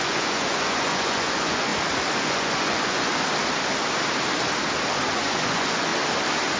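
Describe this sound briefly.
Steady rushing of river water, an even, unchanging hiss.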